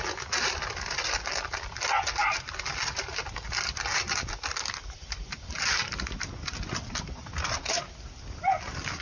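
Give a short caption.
Feed pellets poured from a sack into a galvanized metal trash can, with the sack rustling and crinkling in sharp bursts.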